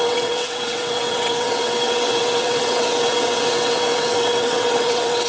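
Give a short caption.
Vacuum cleaner running with a steady whine as its nozzle sucks dirt and mud out of an old two-stroke saw engine, the pitch wobbling briefly a couple of times.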